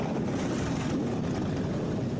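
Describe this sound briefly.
Motorcycles riding slowly past, their engines running and revving in a loud, dense mix.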